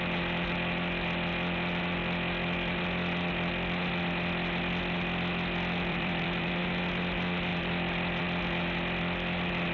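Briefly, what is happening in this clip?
RC model airplane's motor and propeller running at a steady pitch in cruising flight, heard up close from the landing gear.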